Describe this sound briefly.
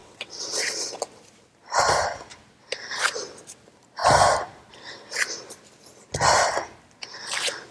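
A woman's hard breathing under exertion.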